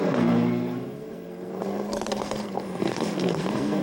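Rally car engines revving hard, their pitch rising and falling through gear changes. The sound dips about a second in, then builds again, with a few sharp crackles near the end.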